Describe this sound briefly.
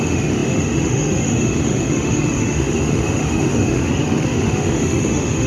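Steady low roar of constant background noise, with faint unchanging high tones above it and no separate knocks or clicks.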